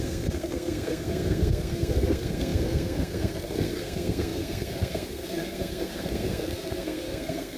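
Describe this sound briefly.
Electric bike motor whining steadily under a rough low rumble from the ride over a dirt track.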